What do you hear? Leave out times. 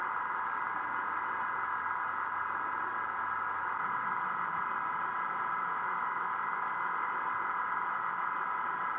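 Onboard sound of an Athearn HO-scale mechanical reefer model playing its refrigeration unit's diesel engine running steadily, thin and bass-less through the car's small speaker.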